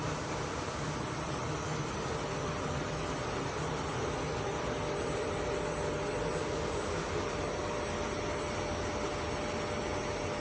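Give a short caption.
LDPE ABA film blowing machine with a rotating die head running: a steady, noisy mechanical hum with a constant whine through it.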